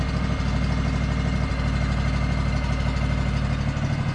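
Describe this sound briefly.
Honda 16.5 hp twin-cylinder engine on a Craftsman DLT3000 lawn tractor running steadily on its own, just after starting.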